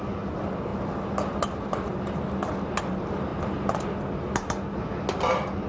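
A utensil clinking and tapping irregularly against a stainless steel mixing bowl as crab cake mixture is stirred, with one short ringing clink near the end, over a steady low room hum.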